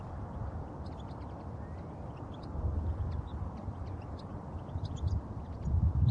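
Goldfinches twittering in scattered, high, short chirps over a low wind rumble on the microphone, which gusts louder near the end.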